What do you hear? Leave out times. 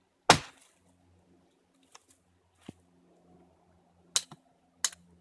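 Axe chopping through a thin fallen log.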